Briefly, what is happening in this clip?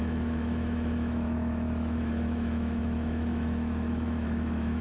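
ATV engine running at a steady speed.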